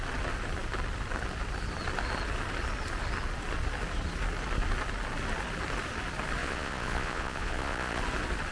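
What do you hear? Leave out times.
Steady rain, an even hiss of many small drops with a low rumble underneath.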